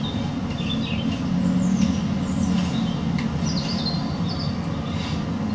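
Small birds chirping now and then over a steady low rumble of city background noise.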